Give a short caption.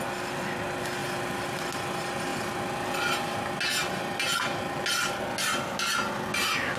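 A slotted spoon scraping rhythmically across a steel disco cooker, stirring raw green coffee beans that are being roasted.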